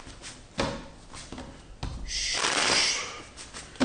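A deck of tarot cards being shuffled by hand: soft card clicks, then a louder burst of shuffling about a second long a little past the middle.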